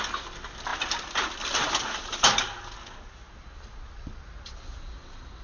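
A plastic deposit sack full of empty bottles crinkling and rustling as it is pushed into a bottle-return station's intake hatch, ending in a sharp knock about two and a half seconds in. After that only a low steady rumble remains.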